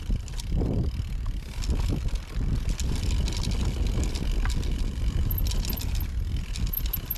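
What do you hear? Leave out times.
Mountain bike ridden over a stony trail.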